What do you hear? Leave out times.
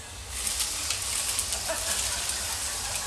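Vacuum cleaner running with its hose on the floor, a steady hum and hiss, while it picks up shattered glass from the fireplace door.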